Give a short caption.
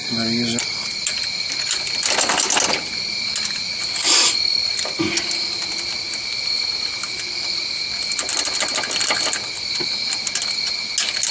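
Scattered metallic clicks and rattles of a hand tool on the rocker shaft bolts of a Cummins ISX engine, as the injector rocker shaft is run down onto the head by hand.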